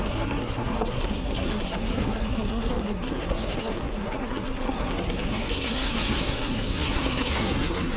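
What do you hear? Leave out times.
Mountain bike rolling fast over a rough trail: a steady rumble of tyres and wind, broken by frequent small rattles and knocks from the bike.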